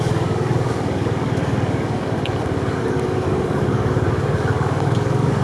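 A motor vehicle's engine running steadily, a low even hum, with one short click a little before the middle.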